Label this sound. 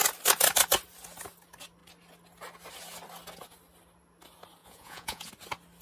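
cardboard box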